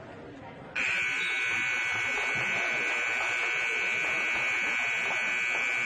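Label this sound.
buzzer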